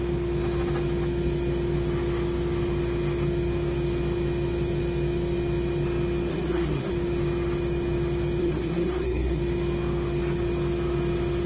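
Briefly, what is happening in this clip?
Glass bead blasting an aluminum wheel in a blast cabinet: a steady hiss of compressed air and glass bead media striking the metal, unbroken, over a steady hum.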